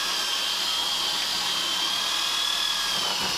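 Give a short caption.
Corded electric drill running steadily with a sharpened paddle-type cement mixer attachment, churning and crushing grapes into mash in a plastic bucket. The motor's high whine wavers slightly as the load changes.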